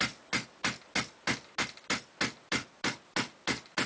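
Rubber mallet striking a soft lead ball seated in the muzzle of an upright Finnish M39 rifle barrel, in sharp, even blows about three a second. The blows are driving the ball into the bore to slug it, swaging it to the bore's diameter.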